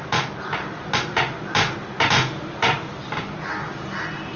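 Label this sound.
clicks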